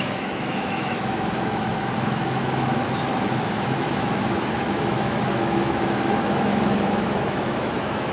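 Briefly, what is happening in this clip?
Train approaching a level crossing: a steady rumble that grows slightly louder.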